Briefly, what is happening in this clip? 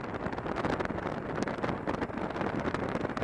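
Motorcycle being ridden: its engine running under a steady rush of wind noise on the camera microphone.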